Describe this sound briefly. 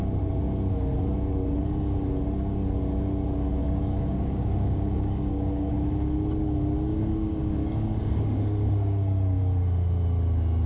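ATV engine running under way, its pitch rising and falling with the throttle.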